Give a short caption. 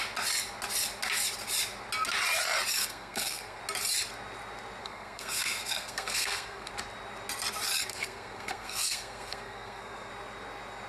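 Two steel spatulas scraping and chopping on the frozen steel plate of an ice cream roll machine, working ice cream mixed with crushed Cheetos.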